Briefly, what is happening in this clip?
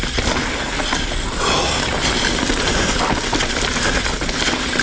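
Mountain bike ridden fast down a dirt trail: steady wind rush on the camera microphone over tyre noise, with rapid small rattles and knocks from the bike over rough ground.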